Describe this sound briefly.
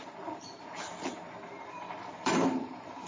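A few separate knocks and clunks of cookware being handled in a kitchen.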